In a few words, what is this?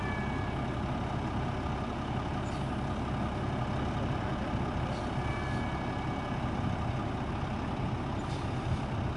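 truck engine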